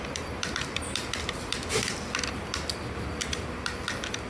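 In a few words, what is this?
toy car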